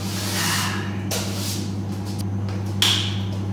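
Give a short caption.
Broom bristles swishing across the floor in several separate strokes.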